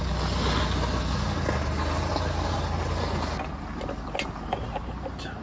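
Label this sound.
vehicle engine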